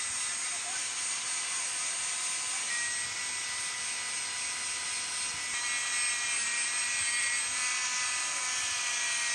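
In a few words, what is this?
angle grinder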